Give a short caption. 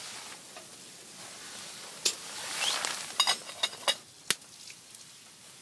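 Cooking-by-hand sounds at a small wood stove: jacket and container rustling, food tipped into a metal pot and stirred with a spoon.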